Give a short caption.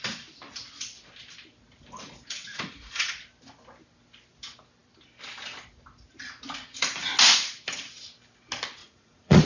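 Scattered knocks, clicks and rustles from a person moving about and handling things in a small room.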